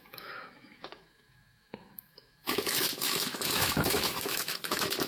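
Clear plastic wrapping around a boxed amplifier crinkling as it is handled. The first couple of seconds are almost silent; the crinkling starts near three seconds in, with a sharp tap about four seconds in.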